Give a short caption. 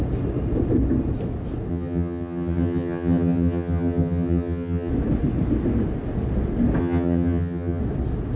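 Interior noise of a Siemens Nexas electric train running along the line: a steady low rumble of wheels on rail.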